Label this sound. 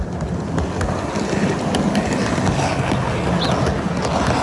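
model train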